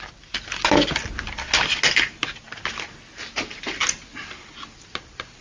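Packaging crinkling and rustling in the hands as a set of mountain bike grips is taken out of the box. Irregular small crackles and rustles, the loudest about a second in.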